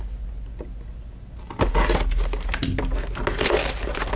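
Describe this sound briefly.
Trading card packs being torn open and their wrappers crinkled.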